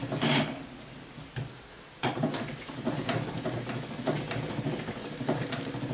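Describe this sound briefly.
Hand-crank sausage stuffer being turned while bratwurst meat is pushed into casings: scattered light clicks and knocks from the crank mechanism and handling.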